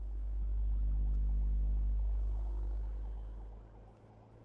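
Heavy wind rumble on the microphone of a motorcycle speeding up, over the steady hum of its engine held at one pitch. The rumble swells for a few seconds and eases off near the end.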